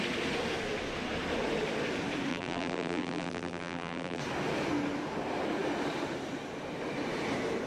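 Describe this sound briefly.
Train hauled by two R-class steam locomotives running through a station at speed.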